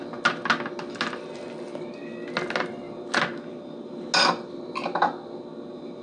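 Light, scattered taps and clicks of hands and utensils against a ceramic plate and bowls as enchiladas are rolled and filled, the loudest about four and a half seconds in, over a faint steady hum.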